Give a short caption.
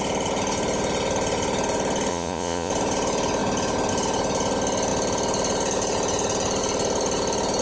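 Anest Iwata Motherson CROWN 2 hp, 160-litre belt-driven air compressor running steadily, its electric motor and piston pump making a loud, rapid, even pulsing throughout.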